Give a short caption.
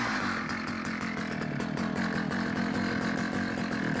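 Vintage Husqvarna 65 two-stroke chainsaw firing up from a cold start and running.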